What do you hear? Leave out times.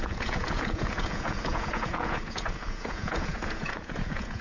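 Mountain bike riding fast down a rough dirt trail: tyres on dirt and the bike rattling with a dense run of clicks and knocks, over a heavy low rumble of wind on the microphone.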